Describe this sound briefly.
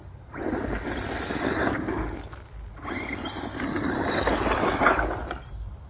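Battery-powered Traxxas Rustler RC truck spinning its tyres on loose gravel, spraying and scraping stones.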